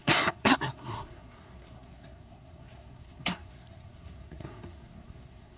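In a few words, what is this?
cough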